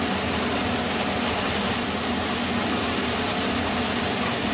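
Steady sizzle of chopped onions, green chilies, tomatoes and tutti frutti sautéing in oil in a frying pan.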